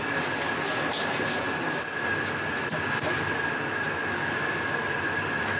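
Steady mechanical drone with a thin high whine held throughout, and a few faint light clicks.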